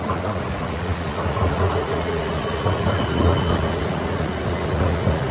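BTS Skytrain electric train pulling into an elevated station platform: a steady rumble of the train running on the rails, with a faint steady whine.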